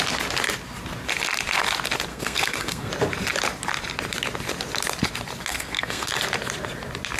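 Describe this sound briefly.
Plastic packaging bags crinkling and rustling as items are handled.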